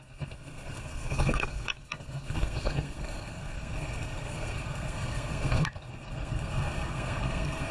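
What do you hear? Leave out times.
Steady low rumble of a vehicle in motion.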